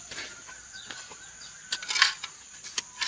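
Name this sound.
tool strikes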